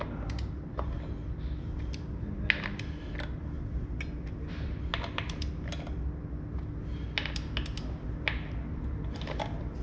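Torque wrench ratcheting in short, irregular runs of sharp clicks as the primary cover screws on a Harley-Davidson Dyna are torqued to spec, over a steady low hum.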